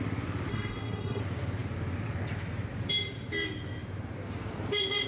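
Road traffic: a steady engine rumble with vehicle horns honking, two short toots about three seconds in and a louder double toot near the end.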